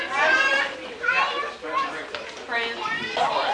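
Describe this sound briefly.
Several people talking over each other, children's voices among them; the words are not clear.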